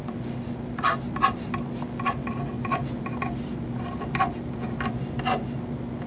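Ballpoint pen writing on paper: faint, short scratching strokes over a steady low hum.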